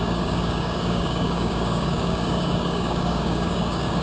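An engine idling with a steady, continuous hum.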